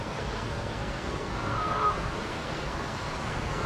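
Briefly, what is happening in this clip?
Canada geese honking.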